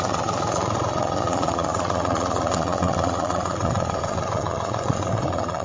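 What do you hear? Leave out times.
A tractor engine running steadily at an even, idle-like speed.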